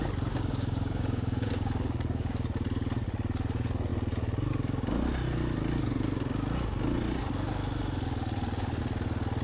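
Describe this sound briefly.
KTM 350 four-stroke single-cylinder enduro bike engine running as it is ridden off-road, its note rising and falling with the throttle.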